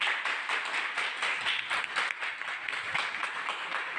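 Small audience applauding, a steady run of many hand claps.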